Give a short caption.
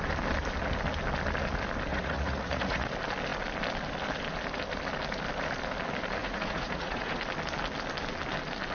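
Budae-jjigae (spicy Korean sausage stew) bubbling hard at a rolling boil in a cast-iron pot, a dense steady crackle of popping bubbles.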